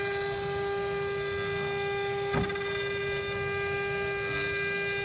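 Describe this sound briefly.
CNC router spindle running with a steady high-pitched whine as its cutter carves a wooden cylinder turned on the rotary axis.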